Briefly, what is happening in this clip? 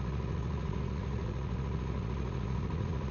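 Detroit Diesel 3-53 three-cylinder two-stroke diesel in a Clark 664B skidder, idling steadily, heard from the hood right beside its exhaust stack and muffler.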